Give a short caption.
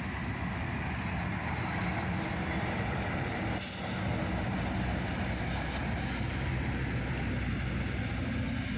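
KAI GE CC206 diesel-electric locomotive and its stainless-steel passenger coaches passing close by.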